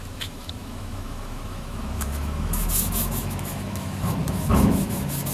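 Fingertips rubbing and smoothing a washi sticker strip onto a planner page: soft papery scraping with small clicks, and a louder rub near the end.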